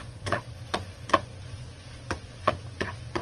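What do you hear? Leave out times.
A spatula stirring and tossing fermented pork and egg in a wok.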